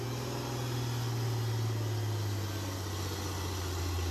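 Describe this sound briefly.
Heavy 4x4 army-style cargo truck's diesel engine running under load as the truck crawls through soft sand and mud, revving up and easing off in long swells.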